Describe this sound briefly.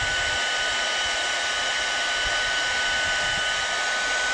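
Handheld hair dryer running steadily, blowing hot air onto self-adhesive vinyl film to warm and soften it for shaping. A steady whine sits over the rush of air.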